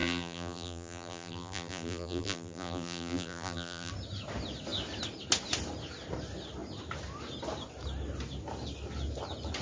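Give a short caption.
A hen and her chicks.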